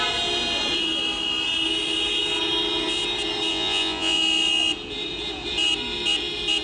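Many car horns honking at once in celebration, long overlapping blasts held on steady notes, with a run of short toots in quick succession near the end.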